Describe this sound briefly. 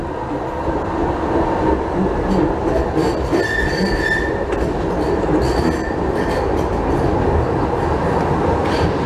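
Tram running along street track: a steady rumble of steel wheels on rail.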